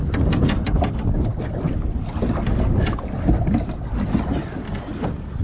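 Wind buffeting the microphone on a small boat on open water, with a quick, even run of sharp clicks, about six a second, during the first second.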